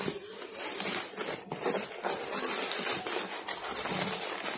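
Rustling and scattered soft clicks of a fabric travel bag with a zipped edge being opened and handled by hand.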